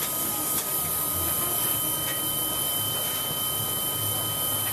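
Stationary steam locomotive in steam, giving a steady high hiss with a constant whine running through it.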